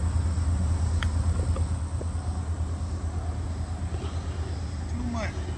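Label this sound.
golf club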